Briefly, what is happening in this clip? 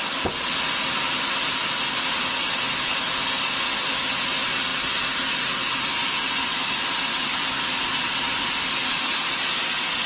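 Log band sawmill running steadily between cuts, a constant machine hum and hiss from its motor and spinning band blade.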